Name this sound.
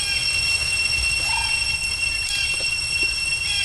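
animal call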